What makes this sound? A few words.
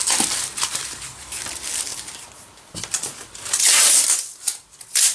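plastic bag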